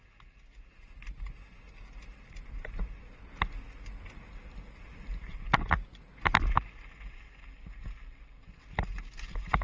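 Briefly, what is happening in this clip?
Mountain bike riding fast down a dirt trail: steady tyre rumble and wind rushing over the handlebar-mounted camera.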